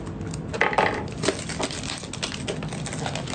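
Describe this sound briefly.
Gift wrapping on a package being handled and torn open by hand.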